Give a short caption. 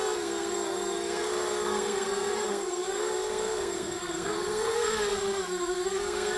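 ZMR 250 mini quadcopter's brushless motors and propellers buzzing, close on the onboard camera, the pitch wavering up and down with the throttle.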